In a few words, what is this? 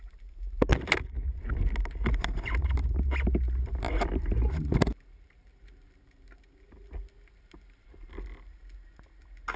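speargun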